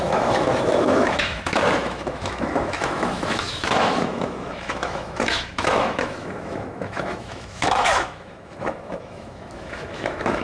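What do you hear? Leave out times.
Skateboard wheels rolling on concrete, with several sharp clacks of the board striking the ground as tricks are popped and landed.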